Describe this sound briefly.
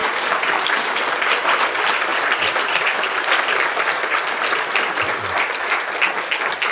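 Audience applauding.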